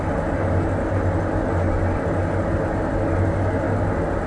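Steady low hum with a faint hiss of background noise and no distinct events: room tone between narration lines.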